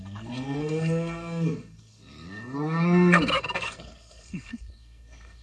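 A farm animal calling twice, two long, drawn-out calls that rise and then fall in pitch, the second louder and shorter.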